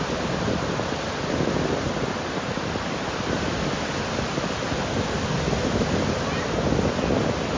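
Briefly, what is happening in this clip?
Ocean surf breaking and washing up the sand, a continuous rush that swells and eases with the waves, with wind buffeting the microphone.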